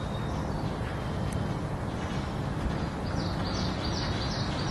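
Steady low rumble of road traffic. About three seconds in, a small bird gives a quick run of about five high chirps.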